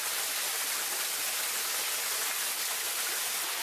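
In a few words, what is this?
waterfall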